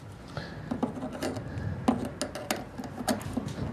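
Pliers working a dB killer insert out of the outlet of an FMF exhaust silencer: irregular metallic clicks and scrapes as the stiff insert is tugged and twisted against the end cap.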